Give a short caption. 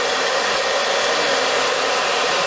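Handheld hair dryer blowing steadily at close range while hair is blow-dried over a round brush.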